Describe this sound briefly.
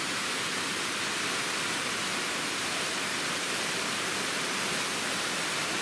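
Waterfall rushing steadily into a rock pool, a constant hiss of falling water.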